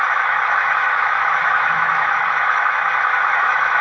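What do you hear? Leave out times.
Steady hiss from the sound decoder of a stationary model railway MPV, played through its small megabass speaker.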